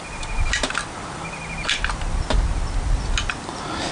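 A handful of sharp, irregular clicks from a caulk gun being squeezed to dispense construction adhesive, the loudest about two seconds in.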